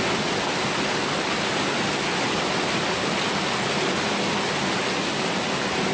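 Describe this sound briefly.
Heavy rain runoff cascading down stone steps and gushing across a paved yard in a steady rush of water.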